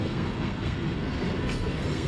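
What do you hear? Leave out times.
Loaded coal hopper cars of a freight train rolling past: a steady rumble of steel wheels on rail, with thin high wheel squeals coming and going.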